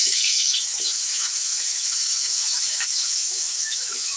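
Onion rings sizzling as they hit hot oil in a stainless steel pan: a loud, steady hiss that starts suddenly and eases slightly.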